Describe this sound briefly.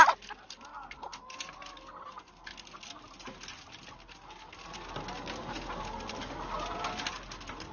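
Laying hens squawking and clucking in irregular bursts as they are forced into a low-roofed broiler transport drawer, calls of panic at the handling.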